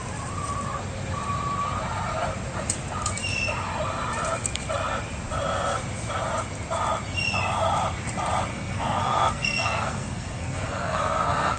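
A hen clucking in a steady, rhythmic run of short calls, about two a second, that starts about one and a half seconds in and stops near the end. A few faint high chirps come in between the clucks.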